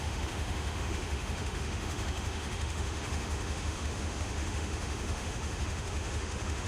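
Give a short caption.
An engine runs steadily with a low, even drone.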